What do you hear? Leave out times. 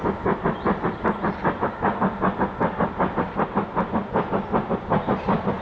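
Caprotti-valve-gear BR Standard Class 5 4-6-0 steam locomotive No. 73129 working hard.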